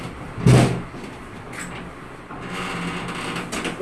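A steel wardrobe being searched: a short, loud burst about half a second in, then softer rustling of things being moved about inside the cupboard towards the end.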